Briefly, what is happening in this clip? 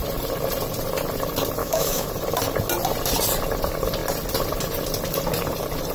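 Chicken biryani gravy boiling in a pot, bubbling steadily, while a steel ladle stirs it and clicks sharply against the pot now and then.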